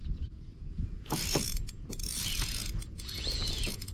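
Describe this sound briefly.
Wind rumble and handling knocks on a kayak.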